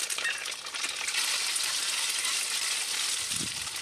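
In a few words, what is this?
frying egg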